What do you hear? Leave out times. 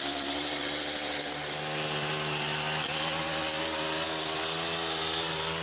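Two-stroke petrol stick edger running near full throttle as its edger blade cuts along a sidewalk edge. Several times the engine drops back briefly and revs up again.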